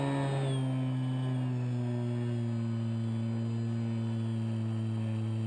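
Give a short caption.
Scorpion 4020-10 brushless electric motor spinning an 11x10E APC propeller on a Kyosho Spitfire 50 EP RC plane, heard from inside its cockpit: a steady droning whine.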